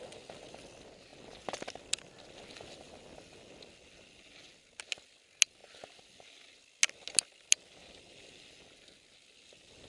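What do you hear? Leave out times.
Mountain bike rolling fast down a loose rocky gravel trail: knobby tyres crunching over stones, with many sharp knocks and rattles as the bike hits rocks and bumps.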